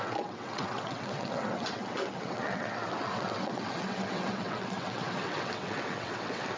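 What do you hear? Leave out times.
Suzuki outboard motor idling steadily as the boat is eased in at low speed, with a few sharp knocks now and then.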